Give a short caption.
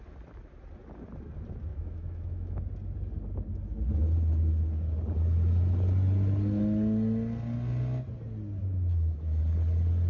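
Chevrolet S10 pickup's stock four-cylinder engine pulling hard at wide-open throttle, rising in pitch through two gears with a sudden drop at each shift of the manual gearbox.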